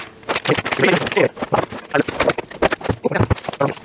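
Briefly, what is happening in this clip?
Plastic bags of cables crinkling and rustling as they are handled and unpacked from a cardboard box.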